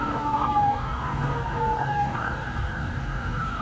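Emergency vehicle siren wailing, its pitch gliding slowly down and back up in long sweeps, with two wails overlapping, heard through an open door.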